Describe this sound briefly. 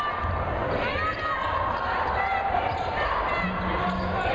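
Gym crowd noise, many voices shouting and calling at once.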